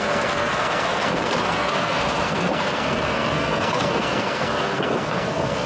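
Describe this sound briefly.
Takeuchi TL250 compact track loader's diesel engine running as the machine drives around, with scattered knocks and rattles.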